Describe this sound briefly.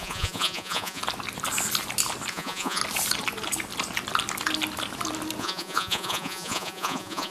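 A Maltese dog lapping water from a non-spill bowl with a floating disc: a quick, steady run of small wet laps and clicks.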